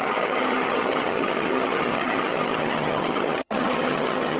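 Workshop machine tools running steadily: an even mechanical whir with a faint hum and a few light ticks, broken by a brief drop-out about three and a half seconds in.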